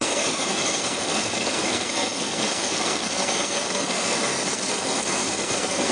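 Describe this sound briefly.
Robotic wire-fed (MIG) arc welding on steel pipe: a steady hissing, crackling arc noise with no change in level.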